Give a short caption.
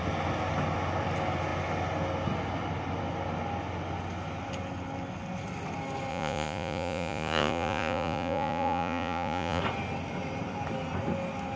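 Crawler excavator's diesel engine running steadily under load, with a whining tone that shifts slightly in pitch as the arm and bucket work. Several sharp metallic clanks come through.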